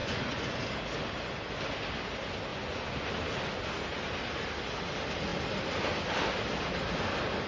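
Freight train of autorack cars passing at close range: a steady rumble and roar of steel wheels rolling on the rails.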